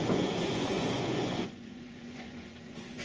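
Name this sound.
equipment handling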